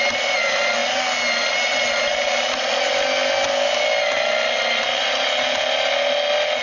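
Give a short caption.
Small electric motor of a plastic BMW R90S model engine kit driving its plastic gear train and moving parts, a steady whirring with a wavering whine.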